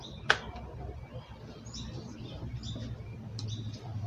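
One sharp click about half a second in as a large tracker knife snaps home in its Kydex sheath. Faint bird chirps sound in the background.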